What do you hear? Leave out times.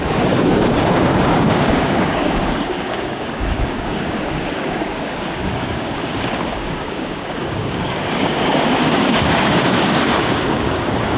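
Heavy sea swell washing in, in several slow surges that rise and fall.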